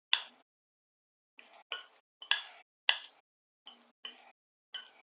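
Metal spoon clinking against a glass salad bowl while cooked rice is pressed down into an even layer: about ten light, separate clinks, irregularly spaced and faint.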